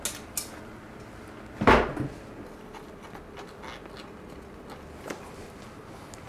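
Scattered clicks and knocks of bicycle parts being handled while the wheels are taken off, with one louder knock about one and a half seconds in.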